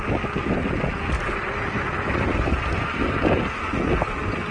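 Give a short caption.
Kaabo Wolf Warrior electric scooter riding along a concrete footpath: a faint motor whine that wavers slightly in pitch, under steady wind noise on the microphone and frequent small knocks and rattles from the ride.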